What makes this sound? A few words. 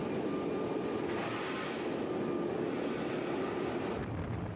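rolling mill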